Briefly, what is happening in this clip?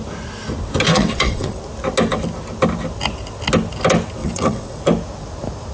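Irregular clicks and taps of plastic wiring connectors and clips being handled and pushed together inside a Chevrolet Cruze hatchback's liftgate, a dozen or more sharp clicks spread unevenly.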